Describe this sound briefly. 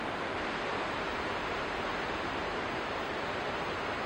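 Ocean surf heard as a steady, even rush, with no single wave breaks standing out.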